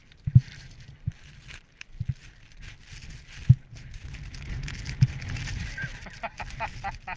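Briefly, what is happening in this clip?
Wind buffeting the microphone of a head-mounted action camera, a rough crackling rush with frequent brief dropouts, over skis sliding and scraping through wind-blown snow.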